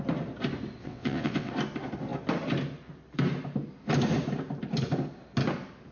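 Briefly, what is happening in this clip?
Metal window regulator and motor assembly knocking and scraping against the sheet metal inside a 2006 Chevy Impala's rear door as it is worked into place over its bolts: a string of irregular clunks and rattles.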